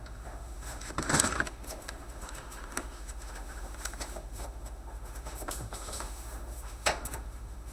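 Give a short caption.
A few scattered light knocks and clicks from handling a metal wall-mount cabinet held against the wall.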